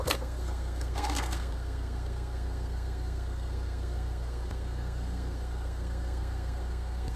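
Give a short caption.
An engine idling with a steady low hum throughout.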